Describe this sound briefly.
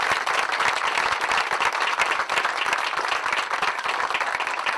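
Audience applauding.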